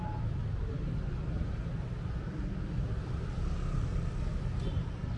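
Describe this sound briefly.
Street traffic noise: a steady low rumble of passing motor vehicles.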